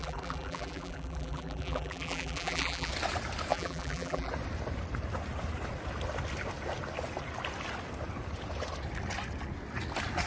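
Dogs running and splashing through shallow seawater, a steady mix of irregular splashes. A constant low rumble of wind on the microphone runs underneath.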